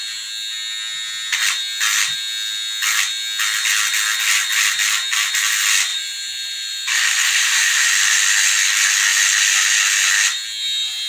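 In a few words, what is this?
electrical device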